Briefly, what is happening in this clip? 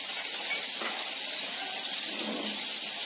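Steady hiss of a pot of milk heating on the stove.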